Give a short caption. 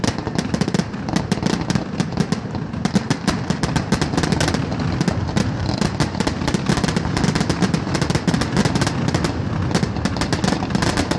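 Fireworks display at close range.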